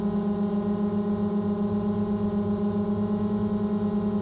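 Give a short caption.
Quadcopter drone's propellers humming at a steady pitch with overtones, pulsing quickly and slightly.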